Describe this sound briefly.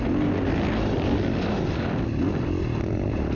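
KTM 450 single-cylinder four-stroke dirt bike engine running hard, its revs rising and falling repeatedly, with wind rushing over the microphone.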